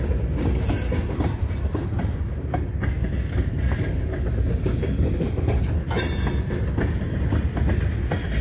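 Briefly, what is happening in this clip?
Freight train cars rolling past close by: a steady heavy rumble with the clatter of wheels on the rails.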